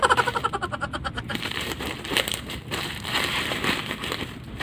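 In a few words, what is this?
plastic wrapping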